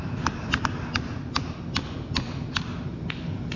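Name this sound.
hammer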